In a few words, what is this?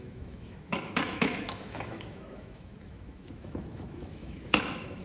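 knocks and voices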